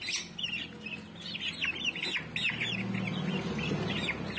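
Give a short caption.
Young Rhode Island Red and black Australorp chickens peeping continuously in many short, high chirps, with lower clucking calls now and then.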